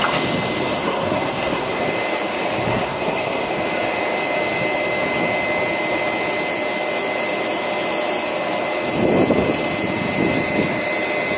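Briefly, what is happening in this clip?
Electric locomotives running at a station: a steady mechanical hum with a faint high whine.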